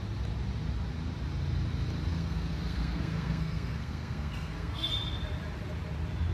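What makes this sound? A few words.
vehicle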